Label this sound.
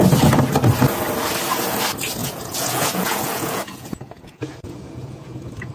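running water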